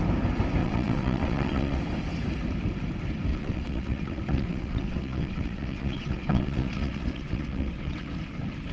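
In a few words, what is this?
boat engine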